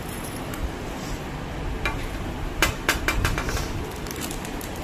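Plastic pouches of five-metal (panchaloham) jewellery being handled in a plastic storage box: scattered crinkles and light clicks, with a sharp click at the start and a cluster of clicks a little under three seconds in.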